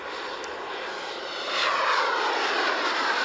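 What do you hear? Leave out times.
Turbine engines of a large radio-controlled Me 262 scale jet model in flight, a steady jet whine and rush.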